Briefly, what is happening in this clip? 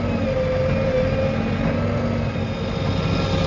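Diesel engines of a JCB 3DX backhoe loader and a Swaraj 843 XM tractor running steadily, the engine note wavering slightly up and down, with a few brief knocks.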